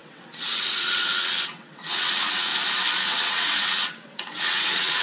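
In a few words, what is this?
cordless drill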